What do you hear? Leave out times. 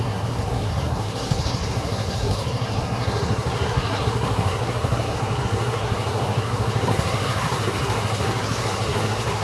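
A boat's engine running steadily at an even speed, with a constant pulsing drone.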